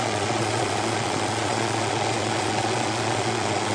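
A Macintosh LC475 running with its case open: a steady whir and hum from its cooling fan and spinning hard drive.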